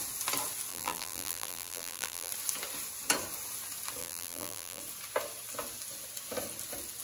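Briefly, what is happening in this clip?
Sliced mushrooms sizzling in hot oil with onion and garlic in a wide pan, stirred with a wooden spoon that knocks and scrapes against the pan.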